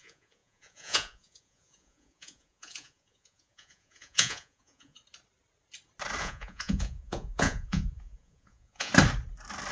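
Hand work on metal parts and tools: a couple of isolated sharp clicks, then rustling and clattering handling noise with another sharp click in the second half.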